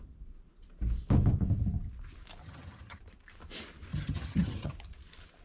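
A heavy thump about a second in, followed by rustling and scuffing handling noise, with another sharp knock near the end.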